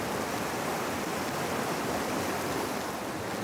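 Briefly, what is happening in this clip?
Steady rain falling.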